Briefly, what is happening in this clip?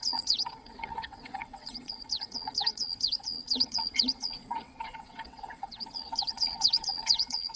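A songbird singing.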